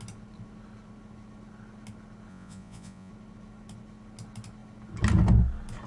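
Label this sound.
computer clicks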